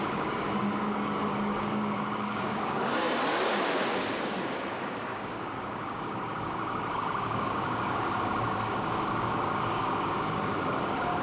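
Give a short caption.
Siren on a pickup with flashing blue emergency lights wailing and warbling as it escorts a stock car around the hall, with vehicles driving past. Four brief loud rushes of noise stand out, two with a falling pitch like a vehicle going by.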